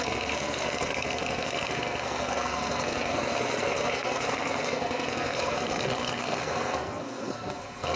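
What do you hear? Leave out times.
Engine of a 1954 American LaFrance O-11A crash truck running as the truck drives off.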